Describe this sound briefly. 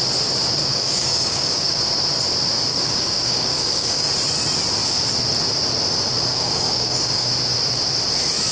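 Steady, high-pitched insect chorus trilling without a break, with a few faint clicks scattered through it.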